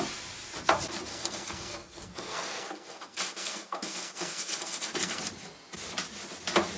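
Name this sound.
shop vacuum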